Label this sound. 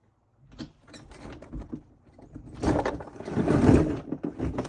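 falling rocks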